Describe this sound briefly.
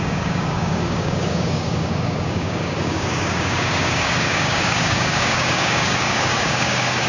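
1979 Lincoln Mark V's 400 cubic inch V8 idling steadily.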